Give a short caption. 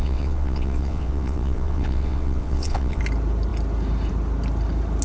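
Close-up chewing of pizza, with small mouth clicks and smacks scattered through, over a steady low hum.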